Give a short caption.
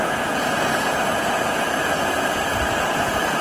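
Planet X Jobsworth X2 gas canister stove burning steadily with the gas turned up as it heats a pot of water: a constant, even hiss.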